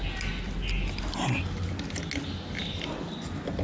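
Small clicks, scrapes and rustles of hands fitting a sensor on a motorcycle throttle body, with a short knock about one and a half seconds in.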